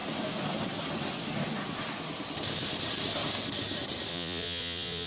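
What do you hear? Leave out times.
Pressure washer spraying water onto a car: a steady hiss of the water jet over a running pump.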